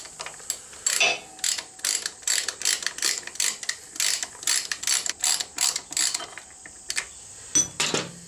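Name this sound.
ratchet wrench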